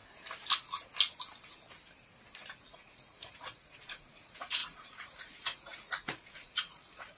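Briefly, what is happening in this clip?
A person chewing a mouthful of chicken curry: faint, irregular mouth clicks.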